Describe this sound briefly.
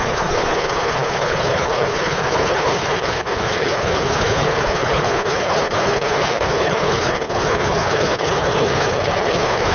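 Thunderstorm: steady rain hiss throughout.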